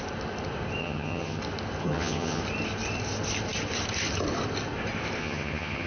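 Kitchen knife slicing through a pork sirloin roast on a wooden cutting board: soft cutting and scraping with small clicks, and two knocks of the blade against the board, the louder one about four seconds in.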